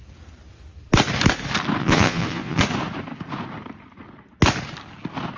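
A rapid volley of six shotgun shots, two of them almost on top of each other, each with a rolling echo. It is waterfowl hunters firing at ducks over decoys.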